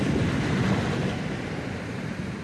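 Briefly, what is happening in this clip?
Small sea waves breaking and washing up on a sandy shore.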